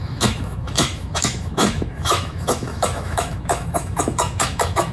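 A string of quick kissing smacks of the lips, about four a second, coming a little faster toward the end.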